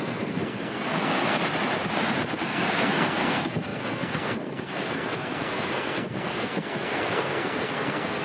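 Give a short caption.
Upper Cataract Falls, a waterfall, rushing with a steady roar of falling water that swells and eases a little in loudness.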